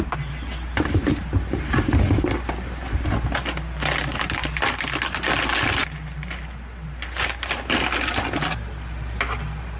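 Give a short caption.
Kitchen knife slicing green onion on a wooden cutting board.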